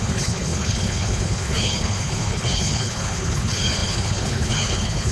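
A bird giving short, high, clear call notes, about one a second, over a steady low rumble.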